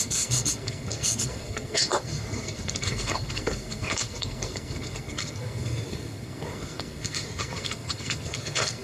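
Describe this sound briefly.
Hands and tools working on a dismantled 26cc two-stroke weed eater engine: irregular clicks, clinks and knocks of small metal and plastic parts being handled and moved, with a few sharper knocks among lighter scraping.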